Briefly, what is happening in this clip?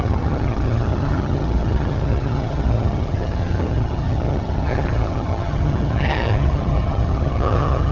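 Helicopter running steadily, its engine and rotor a constant deep drone with a few steady low tones.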